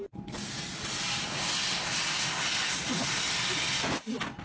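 Handheld laser cutting a hole in a steel pipe: a loud, steady hiss of gas and sparks that stops abruptly near the end, followed by a few sharp clicks.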